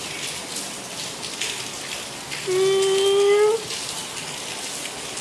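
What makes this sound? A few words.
cat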